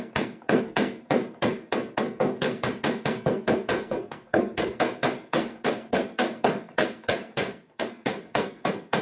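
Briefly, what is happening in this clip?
Paintless dent repair tapping: a small hammer striking a plastic knockdown punch held against an Opel Astra's steel hood, tapping down the metal around a dent.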